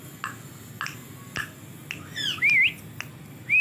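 White cockatoo giving two short wavering whistles that dip and rise, one about two seconds in and one near the end, over a run of sharp clicks about every half second.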